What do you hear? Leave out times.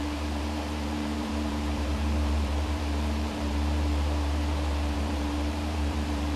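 Steady low hum with a couple of constant higher tones over an even hiss, unchanging throughout.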